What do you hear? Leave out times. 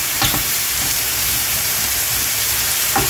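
Mushrooms sizzling as they brown in a stainless steel frying pan, stirred with a wooden spatula that knocks against the pan now and then.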